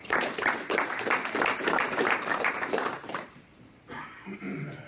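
Audience applause, a crowd of hands clapping for about three seconds and then dying away.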